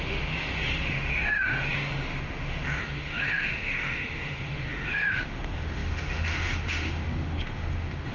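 Four short animal calls, each rising then falling in pitch, spaced about two seconds apart, followed by a couple of sharp clicks.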